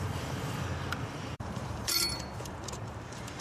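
A single sharp clink of a hard object, with a short ringing tail, about halfway through, over a steady low hum.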